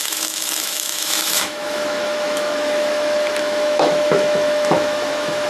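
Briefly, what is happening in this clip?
Stick-welding (MMA) arc from a 6013 general-purpose electrode on an RTEC MIG 180 inverter welder.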